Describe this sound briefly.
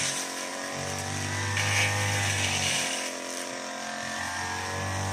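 Brush cutter's small petrol engine running while cutting grass, its pitch rising and falling as the throttle is worked.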